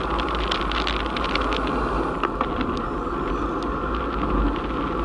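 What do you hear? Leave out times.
Wind and road noise from a moving road bicycle, with a steady buzz and a low rumble underneath. A few sharp clicks and rattles break in now and then.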